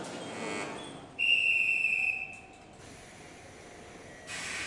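A single long whistle blast lasting about a second, clear and high-pitched. Near the end a hiss of air starts suddenly from the train at the platform.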